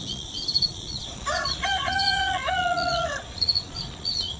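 A rooster crows once, a cock-a-doodle-doo of about two seconds, over small birds chirping repeatedly at a high pitch.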